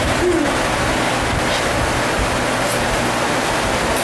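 Steady whir of the DLP TV optical engine's lamp cooling fan, running with the lamp lit, and a brief single low tone about half a second in.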